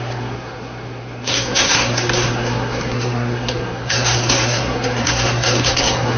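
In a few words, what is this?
aluminium foil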